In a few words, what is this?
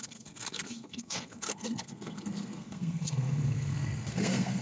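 speaker enclosure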